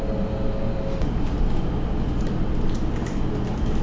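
Typing on a laptop keyboard: irregular soft key clicks, coming more often from about a second in.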